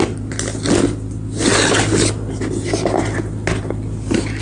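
Cardboard and paper packaging of a tablet box being handled by hand: scattered light clicks and taps, with a longer rustling scrape a little under two seconds in.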